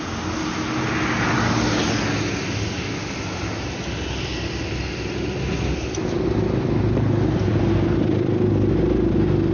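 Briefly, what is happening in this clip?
Motor vehicle engines running.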